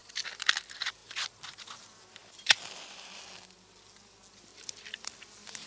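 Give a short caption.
Insects buzzing around a nest in the grass, with scattered crackling rustles of dry straw and grass.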